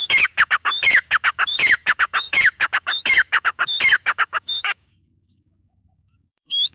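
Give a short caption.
Grey francolin (teetar) calling close by.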